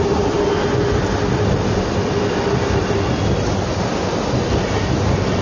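Shanghai Metro electric train running past close by: a continuous rumble of wheels on rail, with a steady whine through about the first half that then fades.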